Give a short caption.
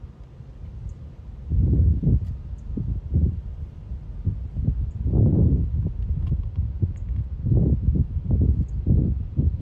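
Wind buffeting the microphone.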